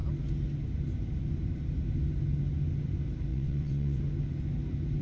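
Steady low rumble of cabin noise inside a Boeing airliner taxiing on the ground, with an unbroken low hum from the engines and aircraft systems.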